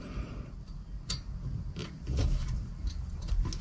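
Irregular light metal clicks and taps of a small nut being threaded by hand onto the clutch cable linkage of a Case IH 75C tractor, as a lock nut going on behind the first nut.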